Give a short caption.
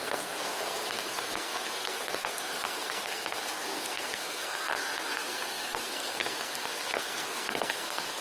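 Rain falling in a forest: a steady hiss with frequent sharp single drops landing.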